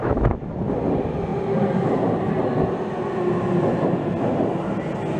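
Subway train on the Tokyo Metro Fukutoshin Line running into an underground station platform: a steady rumble of wheels on rail.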